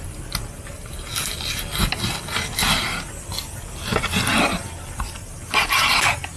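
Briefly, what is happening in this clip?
Large kitchen knife slicing through a raw lamb joint on a wooden cutting board: several short wet cutting strokes, with a few sharp knocks of the blade on the board.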